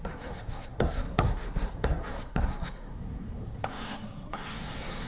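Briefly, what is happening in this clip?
Chalk writing on a chalkboard: a run of short scraping strokes and taps as words are written.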